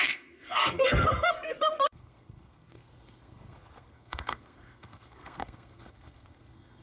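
A short burst of laughter about half a second in, after a sharp sound at the very start. Then it goes much quieter, with faint handling noise and a couple of brief clicks.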